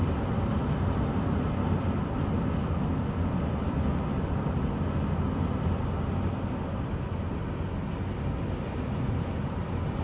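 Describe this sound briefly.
Steady low rumble of road and engine noise inside a car's cabin, driving at highway speed.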